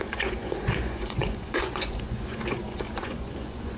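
Close-miked chewing of a mouthful of sushi roll: soft, wet mouth clicks scattered irregularly, with a few slightly louder ones.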